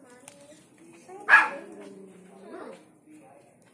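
A dog barking: one loud, sharp bark about one and a half seconds in, amid people's voices.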